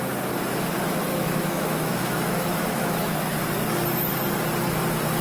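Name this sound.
train engine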